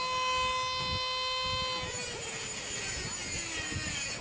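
Dremel rotary tool with a small cut-off wheel whining steadily at full speed, then cutting into an iron pipe flange from about two seconds in: the pitch sags and wavers under load with a gritty grinding edge, and the tool stops near the end.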